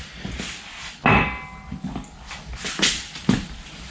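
A single metallic clank about a second in, with a short ring after it, then a few faint knocks, typical of metal parts being handled or set down in a workshop.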